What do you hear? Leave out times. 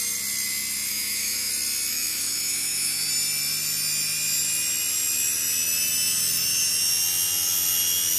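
Small electric motors on a test bench spinning up, one driving a DC series-wound motor as a generator.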